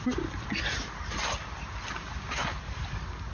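A husky sniffing faintly, three short sniffs spread over a few seconds.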